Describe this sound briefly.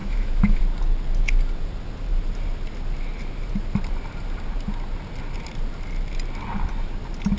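A rock climber moving up granite: irregular scuffs and soft knocks of hands and rock shoes on the rock, mixed with the clinking of cams and carabiners on the harness rack.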